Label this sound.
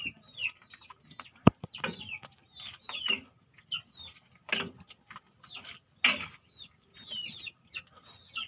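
chicken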